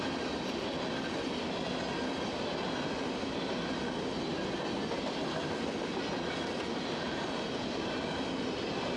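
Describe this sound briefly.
Coal hopper cars of a freight train rolling past close by: a steady rumble and clatter of steel wheels on rail, with faint high-pitched wheel squeal.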